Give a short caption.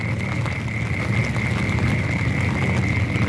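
A chorus of frogs croaking steadily over a low, even rumble.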